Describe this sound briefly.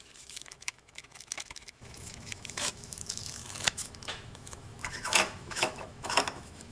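Hands handling a helmet communicator speaker and its foam cheek pad: scattered rustles, scrapes and clicks.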